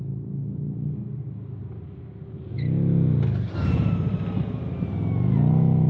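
Harley-Davidson touring motorcycle with Khrome Werks HP Plus slip-on mufflers, its exhaust rumbling deep and low as the engine speed swells and falls about two and a half seconds in and again near the end.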